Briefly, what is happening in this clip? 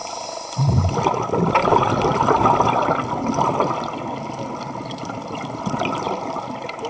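Scuba diver breathing through a regulator underwater.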